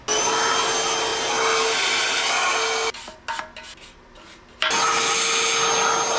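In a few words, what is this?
wiping cloth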